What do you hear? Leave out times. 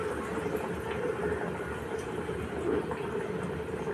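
Hot oil sizzling and bubbling steadily in a kadhai as chana dal vadas deep-fry.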